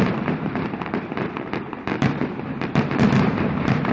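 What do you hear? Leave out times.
Aerial fireworks bursting overhead.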